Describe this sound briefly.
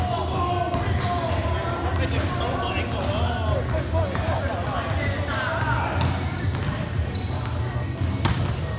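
Indoor gym ambience during a volleyball game: several players' voices talking and calling in a reverberant hall, with scattered ball thumps on the hard floor.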